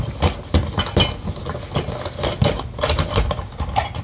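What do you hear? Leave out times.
Metal camp billy pots (DUG Takibi-kan) and their lids being handled and nested: irregular clinks and clanks of metal on metal as items are packed inside and lids pressed on.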